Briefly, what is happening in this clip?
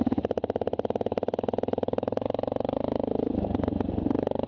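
2009 Honda CRF230L's single-cylinder four-stroke engine running under way.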